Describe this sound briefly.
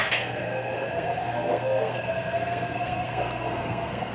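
Taipei Metro train heard from inside the car.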